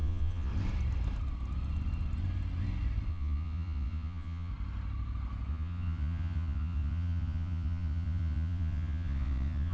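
Three-cylinder Triumph Tiger adventure motorcycle running at low speed: a steady low engine note with small rises and falls in pitch as it rolls slowly along a lane and into a yard.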